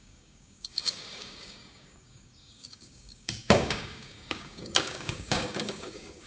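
Plastic clicks and rattles of a windshield wiper blade's connector being handled and slid onto the hook of the wiper arm: a couple of light clicks, then a sharper click about three and a half seconds in followed by a cluster of clicks.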